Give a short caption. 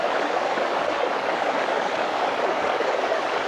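Shallow rocky stream running, a steady rush of water flowing over and around stones.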